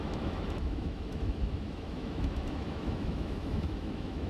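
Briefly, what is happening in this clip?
A vehicle driving on a snow-covered highway: steady low road and wind rumble.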